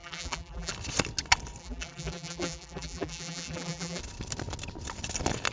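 A cardboard shipping box being opened and unpacked: packing tape cut and torn, then cardboard flaps and boxes handled, with a busy run of small scrapes, rustles and knocks.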